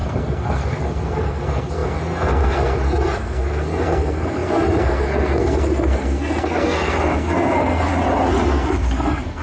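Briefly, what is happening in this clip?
Engine of a small cab-over box truck working hard up a steep, rough dirt slope, getting louder as it approaches.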